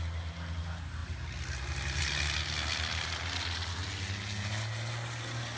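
Racing trucks' diesel engines running past on the circuit, a steady deep drone throughout, with a broad hissing rush swelling up in the middle and fading again.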